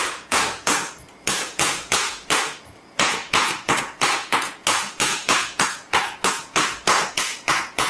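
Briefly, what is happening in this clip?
A wooden skewer piercing plastic wrap stretched tight over a bowl of egg whites.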